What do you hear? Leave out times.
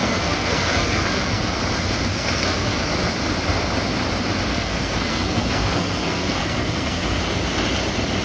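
Steady rush of a waterfall: an even noise of falling water with no breaks.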